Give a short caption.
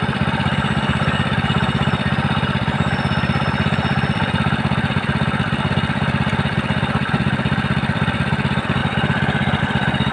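Motorcycle engine running steadily at low revs close by, with an even, fast low pulsing and no revving.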